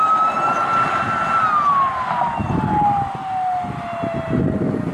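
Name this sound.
siren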